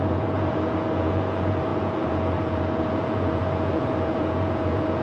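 Steady hum of a CNC turning lathe standing with its spindle stopped, with a constant mid-pitched whine over it.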